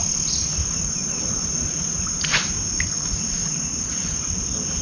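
Steady, high-pitched chorus of insects such as crickets, with a brief soft noise about halfway through.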